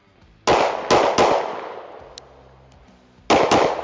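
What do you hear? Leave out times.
Springfield Armory Prodigy 1911 DS 9mm pistol firing five shots.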